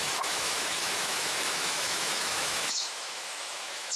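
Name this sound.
bird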